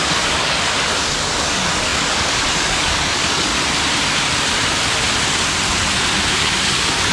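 Small waterfall splashing steadily: an even, loud rush of falling water.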